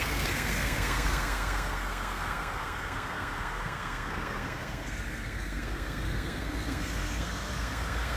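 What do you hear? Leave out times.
Cars driving past on a flooded, rain-soaked road, their tyres hissing and splashing through the standing water along the kerb.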